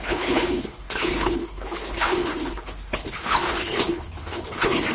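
Cow being milked by hand: jets of milk squirting into a steel bucket already part-filled with milk, in a steady rhythm of about two spurts a second as the hands alternate on the teats, each spurt a short hiss with a hollow ring from the bucket.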